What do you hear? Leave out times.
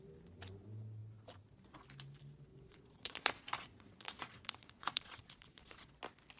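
Thick clay slime being stretched, pressed and squished by hand, giving sharp crackling clicks and pops.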